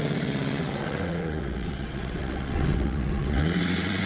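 Ford dually pickup's engine revving under load as its rear wheels spin in deep sand: the truck is stuck. The engine note sags and rises, then climbs sharply about three and a half seconds in.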